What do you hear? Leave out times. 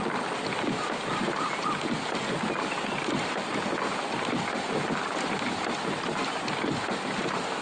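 A trolling reel being cranked to bring a hooked kokanee to the kayak, heard as light, irregular ticking over a steady hiss.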